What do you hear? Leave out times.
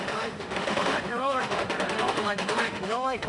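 Roller coaster train being hauled up its chain lift hill: a rapid, steady clatter of the lift chain and ratchet clicks.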